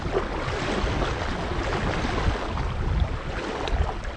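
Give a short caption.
Small waves lapping at a reservoir shore: a steady rushing noise.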